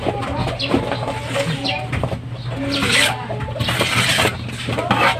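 Chickens clucking and small birds chirping, over intermittent scrapes and knocks of masonry work on a cement wall.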